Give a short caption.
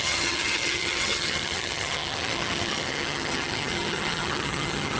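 Canister vacuum cleaner at a car wash running steadily.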